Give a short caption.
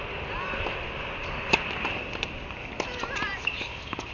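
Tennis ball struck with a racket on an outdoor hard court.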